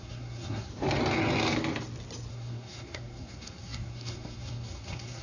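Ribbon rustling and sliding against a mesh-covered glass jar as hands pull it around the rim and tie it, with one louder rustle lasting about a second, about half a second in, and faint small handling ticks.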